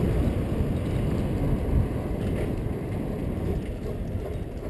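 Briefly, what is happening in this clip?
Bicycle rolling on asphalt: a steady low rumble of tyres and wind rushing over the camera's microphone, with a couple of brief knocks or rattles from the bike.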